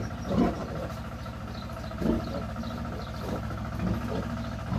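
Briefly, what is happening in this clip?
Two-week-old piglet squealing in short cries while held upside down for castration.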